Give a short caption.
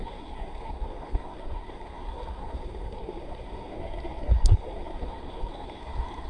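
Chainsaw idling steadily.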